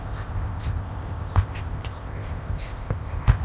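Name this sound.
beach ball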